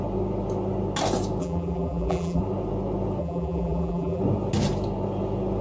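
A metal spoon knocking and scraping against a metal bowl and an aluminium foil tray while sauce is spooned out: a few sharp knocks, the loudest about five seconds in, over a steady low hum.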